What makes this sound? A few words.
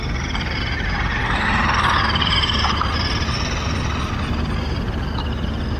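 RC truck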